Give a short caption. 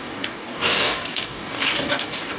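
Small plastic LEGO pieces clicking and rattling as they are handled and pressed together, in a few scattered bursts.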